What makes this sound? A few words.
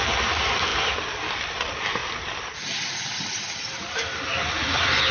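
frying food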